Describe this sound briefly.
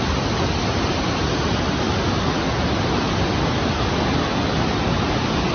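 A mountain river rushing steadily over a stony bed, an even, unbroken rush of water.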